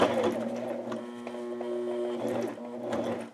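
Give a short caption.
Electric sewing machine stitching a rank patch onto a patrol cap: motor hum with rapid needle ticking.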